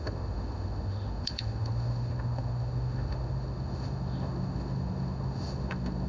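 Dog-training clicker sounding once about a second in: a sharp double click, over a steady low hum.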